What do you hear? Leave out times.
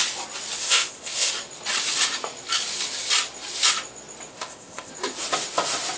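Broom and dustpan sweeping up debris.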